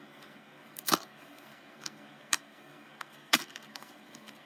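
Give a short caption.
Plastic Blu-ray cases clicking and clacking as they are handled and shuffled, a dozen or so sharp clicks at irregular intervals over a faint steady hum.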